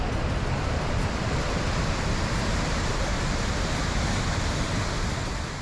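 Steady rushing of Niagara's Horseshoe Falls, the dense even noise of a huge volume of falling water, fading out near the end.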